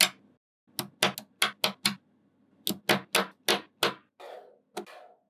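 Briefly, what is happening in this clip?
Small neodymium magnet balls clicking sharply as they snap together, in irregular runs of quick clicks separated by short pauses.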